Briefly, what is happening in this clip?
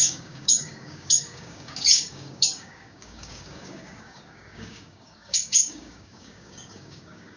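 Cockatiels and lovebirds calling.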